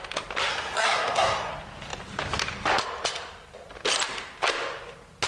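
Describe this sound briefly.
Nerf foam-dart blasters firing again and again.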